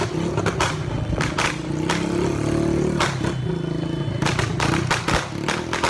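Firecrackers going off in a string of irregular sharp cracks, over a motorcycle engine running close by whose pitch swells about two and a half seconds in.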